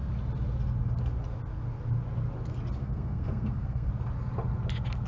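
Charter fishing boat's engine running with a steady low rumble. A few sharp clicks come near the end.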